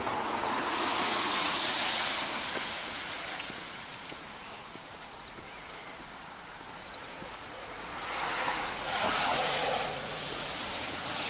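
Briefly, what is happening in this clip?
Steady rain hiss and the swish of car tyres on a wet road, with two vehicles passing.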